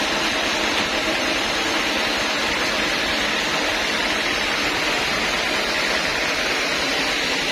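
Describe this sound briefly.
Homemade band sawmill running steadily, its blade sawing through a large old teak log.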